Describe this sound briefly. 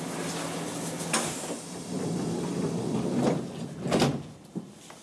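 Kintetsu 8800 series train's sliding passenger doors closing at the station.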